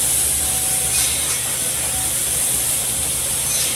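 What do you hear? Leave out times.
Woodmaster WM-EKE-SQ automatic drilling and cutting machine running with a steady hum and high hiss.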